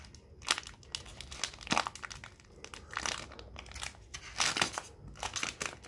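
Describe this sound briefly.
Foil Pokémon booster pack wrapper being crinkled and torn open by hand, in a run of irregular crackles.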